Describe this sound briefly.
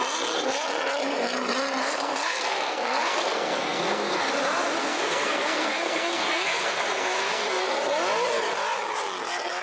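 C6 Chevrolet Corvette V8 revved hard again and again, rising and falling in pitch, with its tyres squealing as it slides through a turn.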